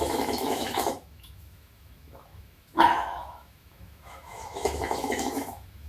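Slurping soup straight from a bowl, twice, each slurp lasting about a second and a half, with a short sharp sound between them.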